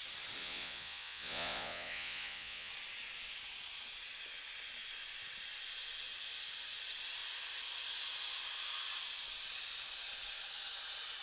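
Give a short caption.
High-speed dental air-turbine handpiece with water spray, a steady high hiss and whine, cutting with a fine diamond bur through the contact area of an old porcelain-fused-to-metal crown to section it for removal.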